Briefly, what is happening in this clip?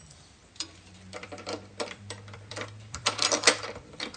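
Small metal clicks and taps of washers and nuts being handled and fitted by hand onto the studs of a van's side-bar bracket.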